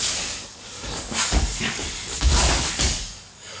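A person rolling and shifting his body on a training mat: clothing rustling against the mat, with two dull thumps of the body landing about one and a half and two and a half seconds in.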